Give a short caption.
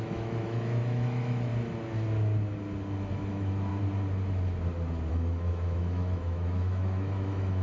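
Boat engine running on a cold morning start.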